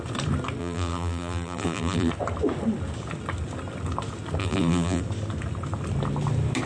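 Pot of thick mung bean soup bubbling at a simmer as a metal ladle stirs and scoops it. A few sharp clinks of the ladle against the metal pot come through, the loudest about one and a half seconds in and again about four and a half seconds in.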